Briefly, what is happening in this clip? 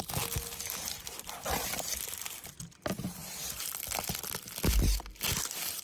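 Bunches of fresh parsley and dill rustling and crinkling as they are handled.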